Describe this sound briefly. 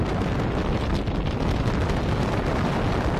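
Steady rumble and road noise of a moving vehicle, with wind buffeting the microphone.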